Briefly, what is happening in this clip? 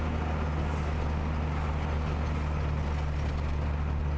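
Car engine and road noise heard from inside the cabin while driving at a steady speed.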